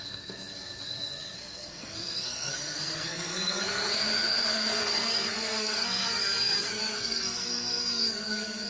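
Hexacopter's six Avroto 770kv brushless motors with Graupner 11x5 propellers spinning on the ground, then spooling up about two seconds in as it lifts off. Steady whine whose pitch wavers as the motors adjust in flight.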